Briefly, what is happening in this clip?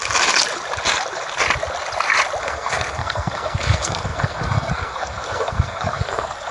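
River water running, a steady sound of flowing water, with a few sharp clicks or knocks scattered through it.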